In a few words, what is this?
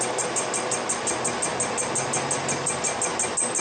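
lathe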